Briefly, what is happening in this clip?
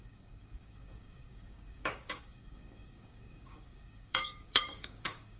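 A string of sharp clinks and knocks as a bowl taps against the rim of an aluminium cooking pot while salt and pork are tipped into the water.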